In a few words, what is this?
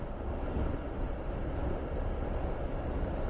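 motorcycle engine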